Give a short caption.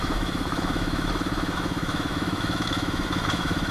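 Small pit bike engine running, its pitch rising and falling with the throttle.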